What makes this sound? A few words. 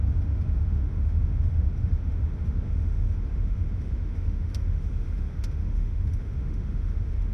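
dog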